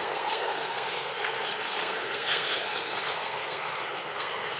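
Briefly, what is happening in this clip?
Insect chorus.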